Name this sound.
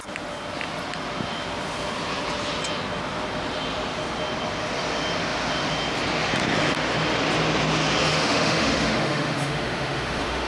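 traffic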